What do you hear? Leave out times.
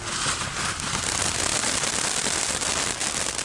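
Keystone Fireworks 'Maximum Overload' ground fountain burning with a loud, dense hiss of spraying sparks.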